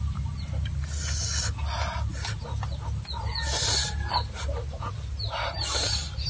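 Eating sounds of roasted snails being picked from their shells, sucked and chewed, over a steady low rumble, with chickens clucking in the background.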